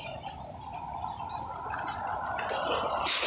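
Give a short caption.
A few light clicks and scrapes of a hand pressing seeds into wet, gravelly soil.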